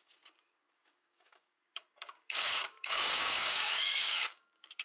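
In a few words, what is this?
impact wrench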